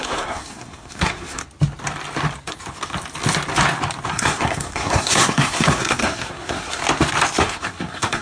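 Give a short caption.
Cardboard backing being peeled and torn off a plastic blister pack, with irregular crinkling and crackling of the packaging in bursts and short pauses.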